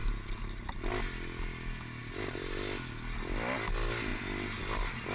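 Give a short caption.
Pit bike's small single-cylinder four-stroke engine revving up and down as it is ridden hard around a dirt track, with wind buffeting the onboard microphone and rattle and scraping from the bike over the rough ground.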